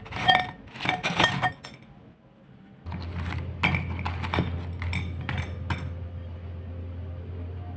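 Clinks of a glass dish knocking against a ceramic plate as crispy fried bananas are tipped out, in the first two seconds. From about three seconds in, lighter crisp clicks and taps as fingers pick up and handle the fried bananas on the plate, over a steady low hum.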